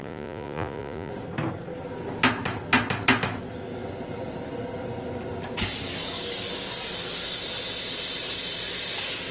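Several sharp knocks as the plastic toilet lid of an M7 commuter-train restroom is raised, then the train toilet flushing: a sudden loud rushing hiss about five and a half seconds in that holds for around three seconds and fades near the end.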